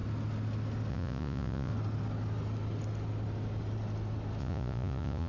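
Steady road and engine noise heard from inside the cab of a pickup truck cruising at highway speed, a constant low drone with tyre and wind rush over it.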